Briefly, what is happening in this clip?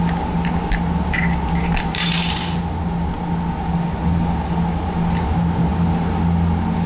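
Small hard plastic clicks and taps as a replacement lens is worked into a sunglasses frame.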